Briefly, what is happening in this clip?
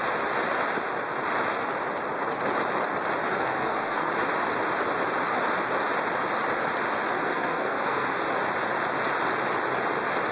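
Steady rush of wind over a motorcycle-mounted camera's microphone while riding along a street, with road noise under it.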